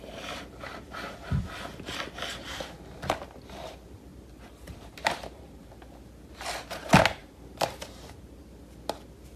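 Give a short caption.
Hard plastic blister packs of hand tools handled and shifted on a wooden floor: irregular crinkling and rustling with sharp clicks and knocks.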